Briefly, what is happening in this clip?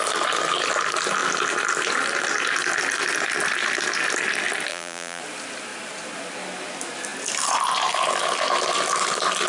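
Moroccan tea poured in a thin stream from a silver teapot into crystal tea glasses, splashing and frothing in the glass.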